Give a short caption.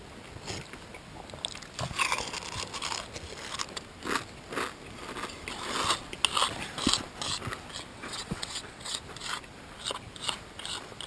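Close-up chewing and crunching of dry Raisin Bran flakes eaten without milk: irregular crisp crunches in clusters, with a few quieter pauses between mouthfuls.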